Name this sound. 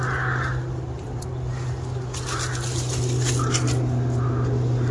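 crow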